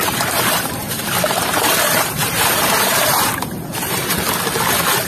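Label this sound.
sand in water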